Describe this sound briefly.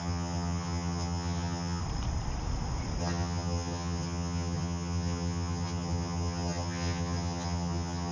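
Evening insect chorus, a steady high-pitched chirring, over a low rumble, with a couple of faint ticks.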